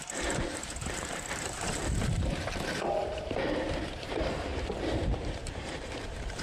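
Cyclocross bike ridden over rough grass: tyre rumble with scattered knocks and rattles from the bike over the bumps.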